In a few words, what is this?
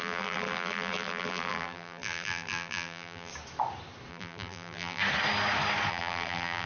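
stick blender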